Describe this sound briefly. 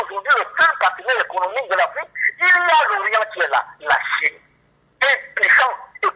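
Speech over a telephone line: a caller's voice, thin and narrow in tone, talking in runs of phrases with short pauses between them.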